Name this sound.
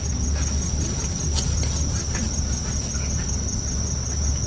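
rooster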